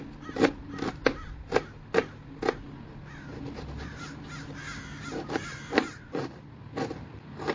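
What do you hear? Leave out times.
Kitchen knife chopping a red onion on a plastic cutting board.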